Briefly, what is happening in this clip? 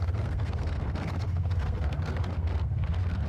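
Motorcycle riding at cruising speed: a steady low engine and road drone under heavy wind buffeting on the microphone.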